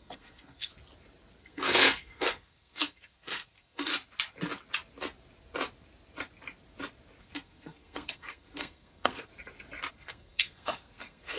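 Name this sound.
noodle slurping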